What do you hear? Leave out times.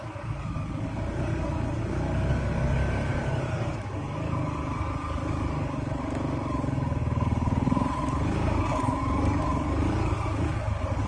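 Kawasaki KLR250 single-cylinder four-stroke engine running under a constantly changing throttle while riding a dirt trail.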